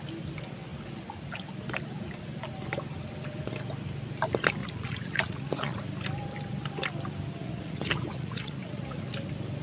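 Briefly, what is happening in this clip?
A boat engine's low drone growing steadily louder, with scattered small clicks and taps from handling a fishing line.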